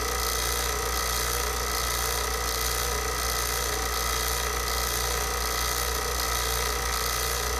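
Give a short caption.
Electric vacuum pump running steadily, pulling a vacuum on a jar that holds a little water and ice, with a steady motor hum and whine.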